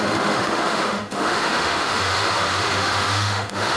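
Small electric food chopper running at full speed, grinding burger-bun pieces into fine crumbs, its motor dipping briefly twice.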